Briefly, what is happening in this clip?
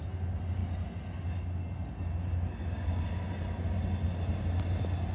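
Freight train of tank cars rolling toward the listener.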